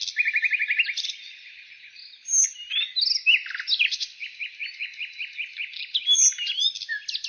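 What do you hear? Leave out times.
Birdsong: a steady run of chirps, short whistles and rapid trills from songbirds, with no lower sounds underneath.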